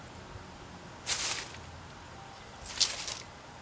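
Two brief rustles of grass stems and dry leaves being brushed and stepped through, about a second in and again about three seconds in, over faint outdoor background.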